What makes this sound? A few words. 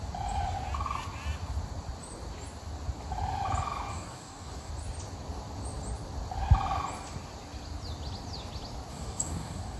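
sandhill crane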